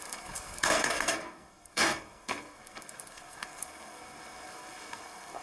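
Cut green cabbage going into a pot of hot fat and oil: a quick run of sharp knocks and clatter about a second in and two more near two seconds, then a faint steady sizzle.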